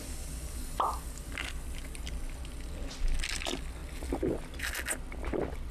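Close-up sips and gulps of iced soda from a glass, with wet mouth plops and small sharp clicks. A sharp plop comes about a second in, and a cluster of clicks and gulps follows in the second half.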